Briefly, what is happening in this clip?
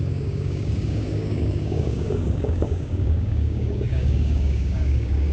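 A car's engine and exhaust rumbling low and steady.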